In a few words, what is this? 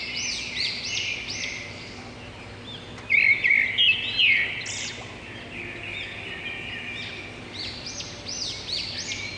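bird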